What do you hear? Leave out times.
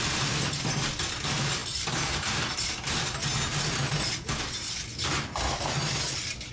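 Stainless steel cutlery (forks, spoons and knives) clinking and clattering without a break as it is sorted by hand from a pile on a steel counter and dropped into a cutlery rack. A steady low hum runs underneath.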